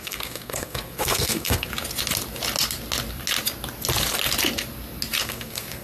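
Plastic parts of a Transformers Studio Series Voyager Class Optimus Prime action figure clicking and rattling as they are handled and pushed into place during transformation: faint, irregular small clicks and taps.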